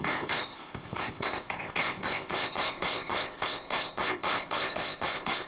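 Hammer tapping a small nail through a sheet-aluminium roof covering into a pine birdhouse roof. It is a rapid run of light, sharp strikes, about four a second, with a short pause about half a second in.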